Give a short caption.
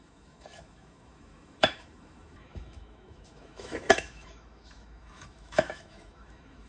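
Kitchen knife slicing carrot and other vegetables into strips on a wooden cutting board.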